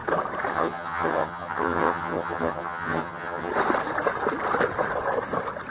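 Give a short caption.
A dog splashing through and swimming in a river, the water sloshing and splattering irregularly.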